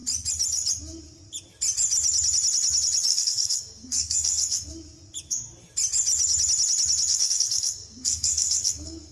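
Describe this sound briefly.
Male olive-backed sunbird singing.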